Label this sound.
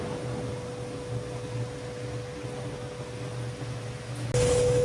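factory machinery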